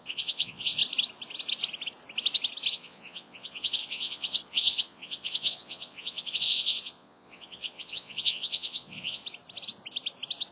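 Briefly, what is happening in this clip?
A flock of European goldfinches twittering.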